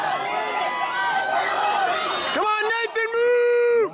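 Excited speech while the race is run, then one long held shout from about two and a half seconds in, the loudest sound here, cutting off suddenly at the end.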